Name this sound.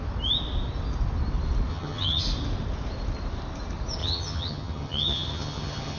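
bird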